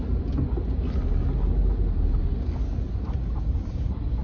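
Steady low rumble of a car, heard from inside the cabin, with a few faint clicks.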